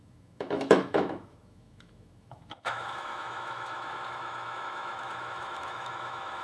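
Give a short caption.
A few clicks and knocks as the juicer's clear plastic cover is handled.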